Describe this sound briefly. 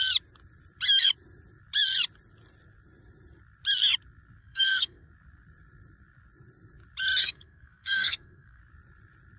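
Harsh distress squawks from a cinnamon bittern pinned down by a shikra.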